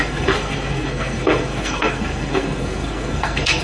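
Irregular light clicks and taps of tableware being handled at a meal, about six sharp ticks spread over a few seconds.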